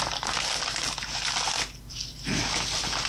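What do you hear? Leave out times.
Plastic bags and bubble wrap crinkling and rustling as they are handled, on and off.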